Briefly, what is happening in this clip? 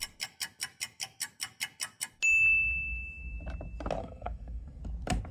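Light clicks and taps of small plastic parts being handled as the doors of a miniature plastic toy fridge are opened.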